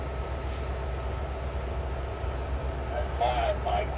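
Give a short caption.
CSX EMD diesel-electric locomotive idling while stopped, a steady low rumble with a faint steady hum above it.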